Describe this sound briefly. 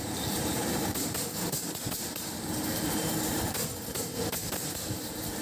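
Round-nut tapping machine for M6 nuts running, with a steady machine hum under frequent, irregular metallic clacks and knocks.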